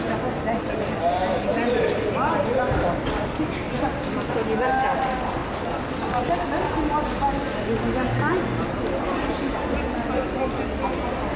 Galerie Marchande Rosalie, Saint-Denis, France - Back of covered market
This recording is one of a series of recording mapping the changing soundscape of Saint-Denis (Recorded with the internal microphones of a Tascam DR-40).
May 2019